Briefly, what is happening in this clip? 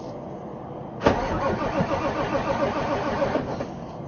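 Ford 7.3L Powerstroke V8 turbo-diesel being cranked by its starter on a cold start.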